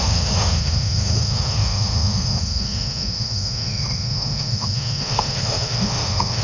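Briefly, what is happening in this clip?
Steady chorus of forest insects: a continuous high buzz with a thin unbroken tone above it, over a low rumble. A few faint chirps and rustles come and go.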